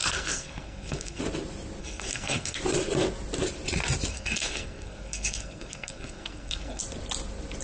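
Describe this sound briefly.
Foil seal being peeled off a plastic yogurt tub, crinkling and tearing in short bursts with a few small sharp ticks.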